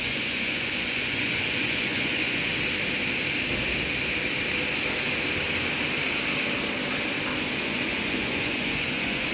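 Steady machinery drone in a workshop: a constant hiss and hum with a faint high whine that fades out about six and a half seconds in.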